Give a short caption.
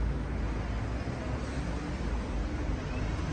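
City street traffic.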